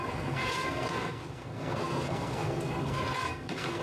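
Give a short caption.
Long metal ladle stirring chicken curry in a large aluminium degh, scraping and knocking against the pot's sides several times, over a steady low rumble.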